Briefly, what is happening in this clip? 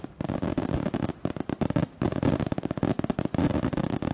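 Daytime fireworks: aerial shells bursting into clusters of many small reports. It makes a dense, rapid rattle of bangs with only brief let-ups.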